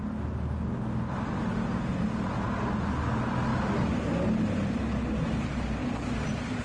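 The 62-horsepower Gardner diesel engine of a road-bus-style railbus running as the railbus draws in. It grows louder to about four or four and a half seconds in, then eases off, and the sound drops away suddenly near the end.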